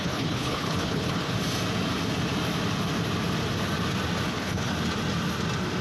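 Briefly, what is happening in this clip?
Yanmar YH850 combine harvester running steadily while harvesting rice: a continuous diesel engine hum mixed with the noise of its cutting and threshing machinery.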